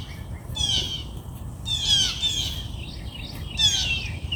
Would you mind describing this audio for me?
Sound effects > Animals
Recorded this blue jay in my back yard with a Samsung Galaxy S23+ using the mobile app WaveEditor and finessed with Adobe Audition.
birdsounds, songbirds, bluejay, backyard, birdsongs, alabama, nature, birds